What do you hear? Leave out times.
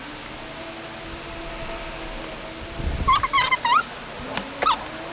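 A house cat calling.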